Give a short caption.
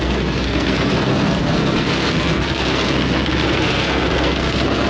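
Rain pattering on a moving pickup truck's cab and windshield, heard from inside the cab, with a steady low hum of the engine and road noise underneath.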